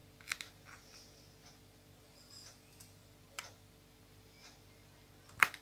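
A few faint, sparse plastic clicks and taps, the loudest about five and a half seconds in, as a diamond-painting pen picks square resin drills from a plastic tray and presses them onto the sticky canvas.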